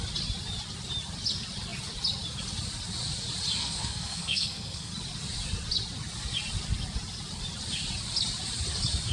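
Small birds chirping outdoors: short, high, downward-slurred chirps come irregularly, about one to two a second, over a steady low rumble.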